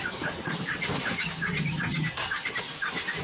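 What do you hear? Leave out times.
Big cat growling and snarling.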